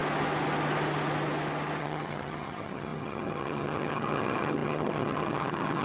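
Station platform noise with a constant low hum from the train beside it. About two and a half seconds in this gives way to the steady run of a motorcycle taxi carrying a pillion rider in traffic.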